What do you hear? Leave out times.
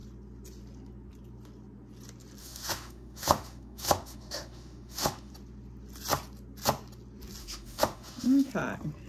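Large kitchen knife chopping green onion tops on a wooden cutting board.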